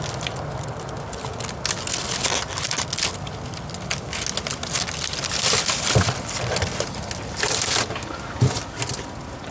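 Dry reed stalks rustling and crackling as someone pushes through a dense reed bed. There is irregular snapping throughout, with a few louder cracks in the second half.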